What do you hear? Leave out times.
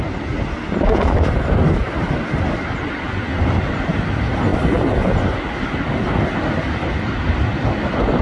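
Low, steady roar of a rough, stormy sea, with wind on the microphone, swelling several times as big waves break.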